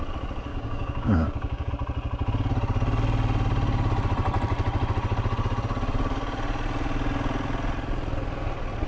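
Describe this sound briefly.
Royal Enfield Himalayan's single-cylinder engine running steadily at road speed, its exhaust pulses even and regular.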